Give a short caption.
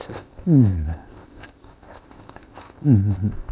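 A person chewing crispy fried grasshopper pickle with rice, with many small crunches.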